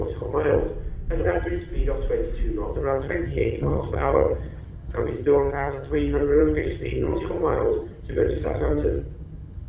Western Approaches, North Atlantic Ocean. - Announcement
Recorded while walking around the art gallery on the Queen Mary 2 on the final full day of an Atlantic crossing from New York. In the morning we will be ashore at 7am in Southampton.
MixPre 3 with 2 x Beyer Lavaliers